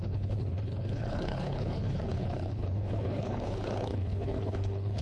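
Off-road vehicle engine running loud and steady under throttle on a dirt trail, a constant low drone picked up from the vehicle itself.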